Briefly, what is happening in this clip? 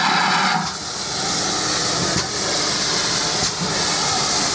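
GWR Manor Class 4-6-0 steam locomotive no. 7822 arriving along the platform with its train, steam hissing steadily.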